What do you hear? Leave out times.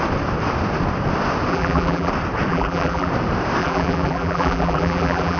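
Airflow rushing over the microphone of a camera carried on a radio-controlled glider in flight: a loud, steady wind noise with no motor tone, swelling and easing a little as the model's speed changes.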